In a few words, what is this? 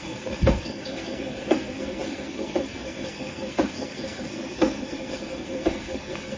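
cast net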